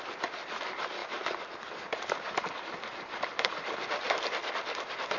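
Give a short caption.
Wood campfire crackling, with many sharp pops over a steady hiss.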